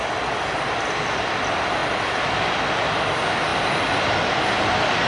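EMD diesel locomotive approaching at the head of a freight train, its engine running with a steady drone that grows gradually louder as it nears.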